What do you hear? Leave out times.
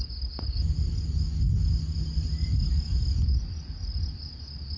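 Looped background soundtrack laid over the video: a steady high chirring over a low rumble.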